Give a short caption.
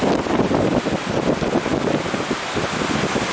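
Surf breaking on the shore under strong wind, with wind buffeting the microphone: a steady, dense rush of noise.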